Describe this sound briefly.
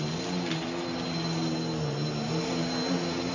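Bagless upright vacuum cleaner running on a rug, its hum shifting up and down in pitch as it is pushed back and forth. Sharp clicks and rattles come from confetti and sequins being sucked up into the clear bin.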